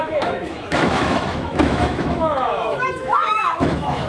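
Live wrestling match sound: shouting voices from the crowd, two heavy thuds about one and two seconds in as bodies hit the ring mat, and a drawn-out shout near the end.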